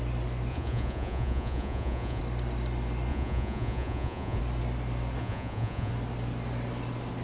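A steady low hum under a faint hiss, with no speech; the hum weakens about six seconds in.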